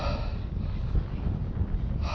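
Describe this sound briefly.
Wind buffeting the microphone, a steady low rumble.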